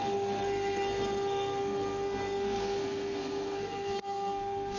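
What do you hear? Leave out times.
CNC router spindle running with a steady high whine while the bit cuts a board, over a wide cutting and dust-extraction hiss.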